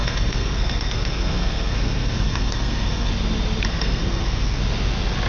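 A few faint, light clicks, some in quick little groups, over a steady low hum.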